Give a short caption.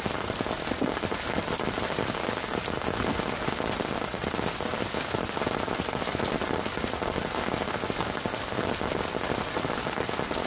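Heavy downpour falling steadily, a dense hiss of rain with countless close drop hits on the wet wooden deck.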